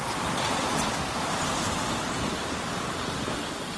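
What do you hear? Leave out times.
Steady street traffic noise from passing vehicles on a busy city road.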